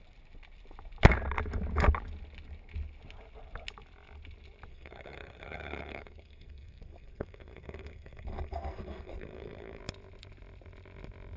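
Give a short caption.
Underwater sound muffled through a camera housing: scattered small clicks.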